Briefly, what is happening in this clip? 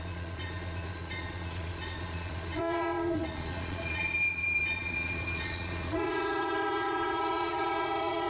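Lead GE AC44CW diesel locomotive of a freight train sounding its horn in the long, long, short, long pattern used for a grade crossing.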